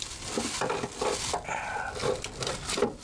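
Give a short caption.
Hands working the old engine computer (PCM) and its wiring free: plastic and harness rubbing and scraping, with many small clicks and knocks.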